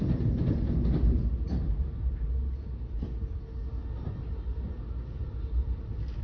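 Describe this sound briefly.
Inside an NJ Transit Multilevel passenger coach at speed: a steady low rumble of wheels on rail with a few scattered clicks.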